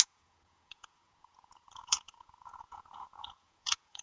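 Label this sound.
plastic bag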